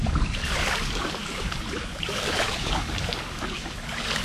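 Wind rumbling on the microphone, strongest at first and easing off, with light water sounds and scattered small clicks along the shallow shoreline.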